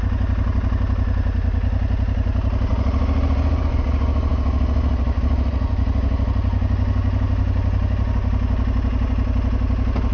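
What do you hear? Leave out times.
Aprilia Tuareg 660's parallel-twin engine running at a steady pace.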